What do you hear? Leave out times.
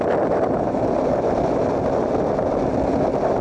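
Motorcycle cruising at highway speed, heard as a loud, steady rush of wind on the camera microphone with the engine's even hum underneath.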